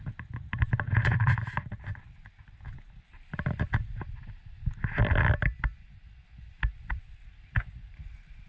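Low rumbling handling and wind noise on a handheld camera's microphone, swelling louder twice, with scattered small knocks and clicks.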